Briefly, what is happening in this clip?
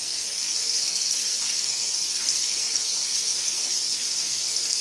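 Water running steadily in a bathtub, a constant hiss that does not change.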